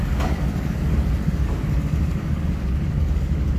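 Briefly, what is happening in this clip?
Miniature park train running along its narrow-gauge track, heard from on board: a steady low rumble with sharp clicks and knocks now and then from the wheels on the rails.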